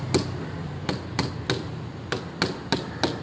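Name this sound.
hammer and chisel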